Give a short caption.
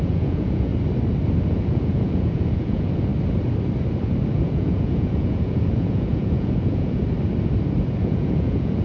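Steady, unbroken low rumble of a vehicle.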